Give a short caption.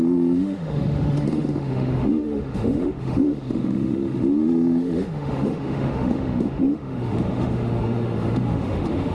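Dirt bike engine revving up and easing off again and again as it is ridden along a dirt trail, with steady wind and trail noise underneath.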